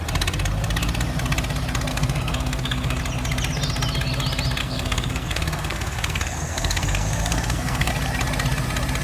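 Tractor engine running steadily with a rapid, even knocking clatter, like a diesel at idle.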